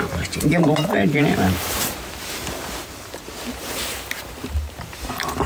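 A person speaking for about two seconds, then quiet room sound with a few light clicks and clinks near the end.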